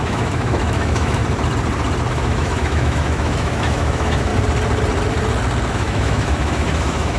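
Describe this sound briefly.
Heavy diesel machinery, a backhoe loader and tractor, running steadily with a low, even engine beat.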